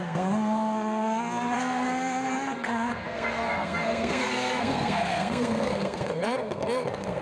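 Rally car engine revving hard, its pitch climbing through the gears and dropping sharply at each shift or throttle lift, with tyres squealing as the car slides through a corner.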